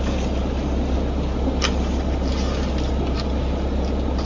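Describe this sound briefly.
Steady low hum inside a car cabin, with a few faint clicks.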